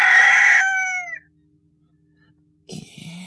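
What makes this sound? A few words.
rooster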